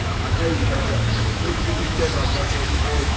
Lausanne, Parc Mon Repos - Lausanne, parc mon repos
Lausanne, Parc mon Repos, Bundesgericht